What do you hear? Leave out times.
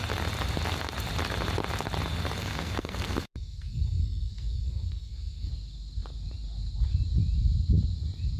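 Steady heavy rain pattering with dense raindrop ticks.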